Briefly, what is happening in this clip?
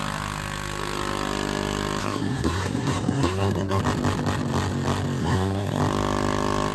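Motorcycle burnout: the engine revving hard with the rear tyre spinning against the ground.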